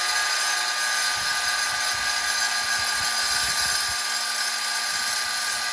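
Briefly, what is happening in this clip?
Electric wet tile saw running.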